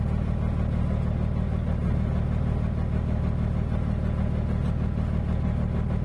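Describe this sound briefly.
Scania truck's diesel engine idling steadily.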